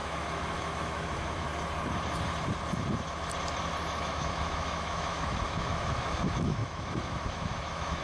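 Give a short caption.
A 1998 Blue Bird TC2000 school bus's rear-mounted diesel engine idling steadily.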